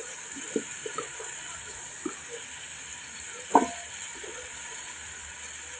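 A wooden spoon stirring in a metal cooking pot on the stove, with one sharp knock of spoon on pot near the middle. Around it, small clicks of a knife working pumpkin over a basin, under a steady faint hiss.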